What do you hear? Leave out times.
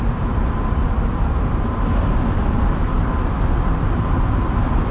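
Steady low rumble of distant city traffic.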